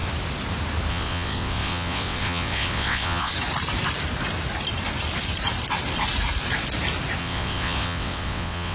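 Boston Terrier puppy running back over grass with a tennis ball in its mouth, a busy patter of quick, light, high clicks and rustles that builds to its loudest in the middle and dies away near the end.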